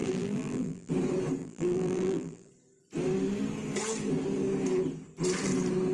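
Moulinex immersion blender puréeing cooked tomatoes in a pot: a steady motor hum with churning. It is switched off and on several times, with the longest gap near the middle, where the motor winds down before starting again.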